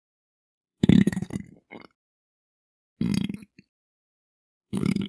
Sound effects > Other
Burps - Open Mouth & Closed
We're seeking contributors!
blurp, disgusting, burp